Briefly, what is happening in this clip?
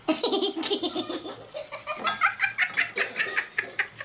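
Laughter: a person laughing heartily in a long run of repeated bursts, starting suddenly and loudly.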